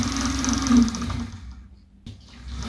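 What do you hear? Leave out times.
MY1016 24-volt DC electric motor spinning the scooter's rear wheel through a rubber belt on a bench test, powered through clip leads.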